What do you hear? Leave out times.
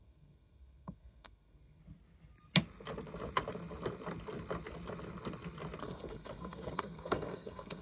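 Bosch front-loading washing machine in its main wash: the drum tumbles the wet laundry through the water with sloshing and light ticking.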